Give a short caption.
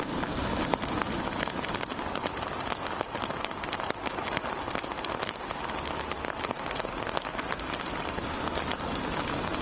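Heavy monsoon rain pouring steadily, with many sharp raindrop ticks close to the microphone over the wash of rough sea breaking on the seawall's tetrapods.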